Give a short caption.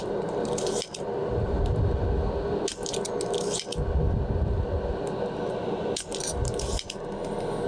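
Manual spring-loaded desoldering pump being cocked and fired again and again while desoldering the old Omron switch from a mouse circuit board.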